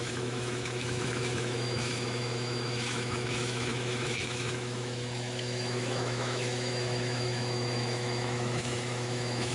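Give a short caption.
Bissell vacuum running steadily with a crevice tool, sucking gritty debris off cardboard, with scattered crackles and rattles of bits going up the hose.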